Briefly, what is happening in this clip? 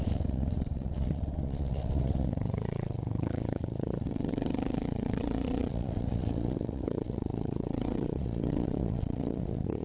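Yamaha Raptor 700 sport quad's single-cylinder four-stroke engine running hard along a dirt trail, its pitch rising and falling with the throttle, heard from the rider's seat. Knocks and rattles from the machine bouncing over the rough ground run through it.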